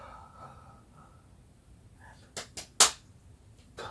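Sounds from a man signing without speaking: a faint breathy vocal sound, then three sharp pops in quick succession, the third the loudest, and one more about a second later.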